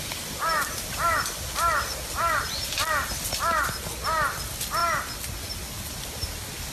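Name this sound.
crow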